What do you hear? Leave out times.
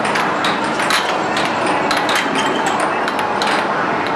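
Air hockey strikers and puck clacking in quick, irregular knocks as children play on an air hockey table, over the steady din of a busy arcade.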